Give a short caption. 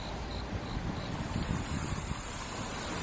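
Steady rushing noise of wind on the microphone outdoors.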